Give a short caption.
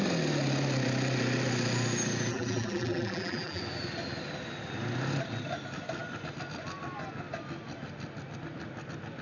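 A 1999 Ford diesel pickup pulling under full throttle.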